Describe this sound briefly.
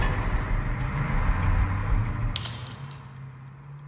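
A heavy vehicle's engine rumbling as it pulls away.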